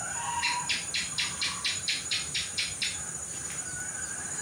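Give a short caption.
Outdoor garden ambience: birds calling on and off over a steady high insect drone.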